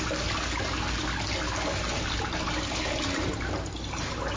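Water running steadily, like a tap left on.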